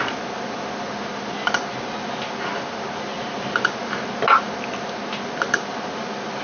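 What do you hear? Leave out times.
Scattered computer mouse clicks, some in quick pairs, over near-silent room tone.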